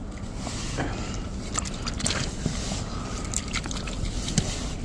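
A small steel spade digging into wet, packed tidal-flat sand, making irregular short scrapes and crunches as it cuts around a burrowing sea anemone.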